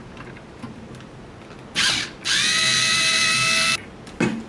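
Cordless electric screwdriver undoing a screw: a brief burst about two seconds in, then a steady motor whine for about a second and a half that stops suddenly. A few sharp clicks follow near the end.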